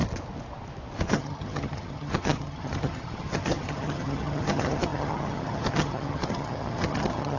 berlin: reuterstraße - walking the bags: walking bag #0016 by walking hensch
walking the bags
Berlin, Germany, 1 July 2008, 14:43